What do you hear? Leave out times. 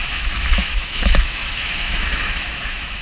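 Snowboard sliding over groomed snow with a steady hissing scrape, and wind buffeting the camera's microphone as a low rumble.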